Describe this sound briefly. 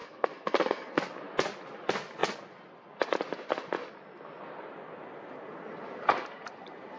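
Fireworks going off.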